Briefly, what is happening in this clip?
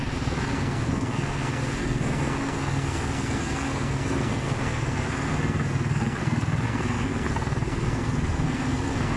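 Helicopter hovering close overhead with a load line hanging beneath it: loud, steady rotor beat and turbine noise.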